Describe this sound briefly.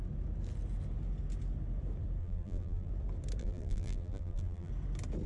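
Plastic bottles and packaging being rummaged through in a rubbish bin, with scattered clicks and light clatter throughout, over a steady low machine drone. Faint muffled voices come and go.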